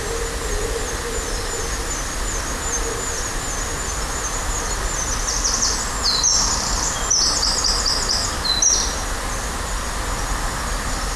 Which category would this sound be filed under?
Soundscapes > Nature